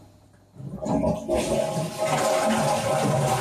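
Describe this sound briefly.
Toilet flushing from a high wall-mounted cistern whose supply valve has been shut off, so the tank drains without refilling.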